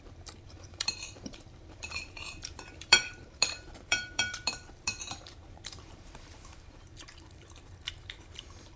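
Utensils clinking against dishes: a run of sharp clinks over the first half, one ringing briefly, then only a few small ticks.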